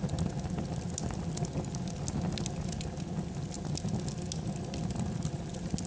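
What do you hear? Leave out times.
Open fire in a clay stove crackling, with scattered pops and sizzles from the basted chicken roasting over it, over a steady low rumble.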